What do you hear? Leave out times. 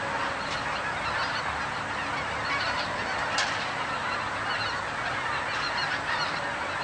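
A large skein of geese flying high overhead, many birds calling at once in a dense, continuous chorus of honking.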